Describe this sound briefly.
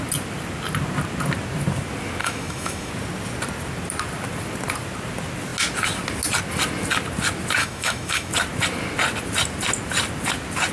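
Machined metal air-rifle valve parts being handled and screwed together by hand: a knock early on, scattered metallic clicks.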